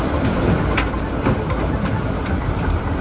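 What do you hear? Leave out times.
Excavator's diesel engine running with a steady rumble while it loads soil and rock into a dump truck's steel bed.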